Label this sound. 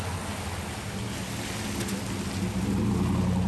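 surf and traffic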